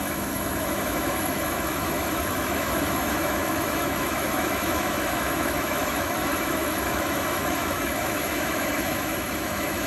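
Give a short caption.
Boeing 757 auxiliary power unit (APU) in the tail cone running steadily at speed: a loud, even turbine rush with a constant high-pitched whine.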